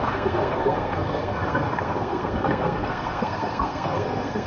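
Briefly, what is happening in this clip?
Underwater ambience picked up by a GoPro in its housing on the sandy seabed: a steady crackling hiss.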